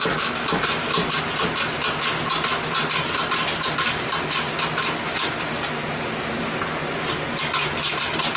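Hydraulic shop press working on a camshaft timing gear: rapid, even clicking about four times a second over a steady low hum, pausing for a couple of seconds near the end before it starts again.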